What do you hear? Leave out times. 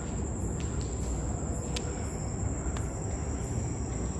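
Crickets chirping at night.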